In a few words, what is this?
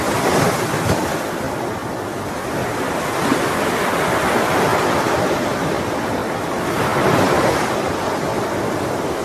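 wind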